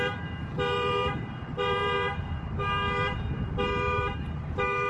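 A car horn honking in short, evenly spaced blasts about once a second, the repeating pattern of a car alarm going off. Each honk is a two-note horn sound about half a second long.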